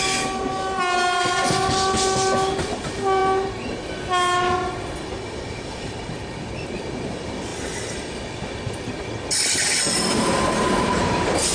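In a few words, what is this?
train horn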